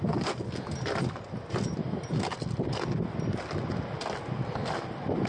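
Footsteps on a gravel path, irregular steps about two or three a second.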